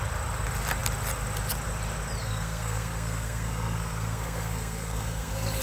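Honeybees buzzing in a steady, low drone around nucleus hives, with a couple of faint clicks about half a second in.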